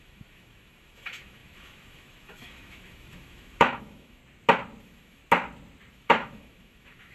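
Knife chopping meat on a wooden chopping board: one lighter chop about a second in, then four hard, evenly spaced chops a little under a second apart after the middle.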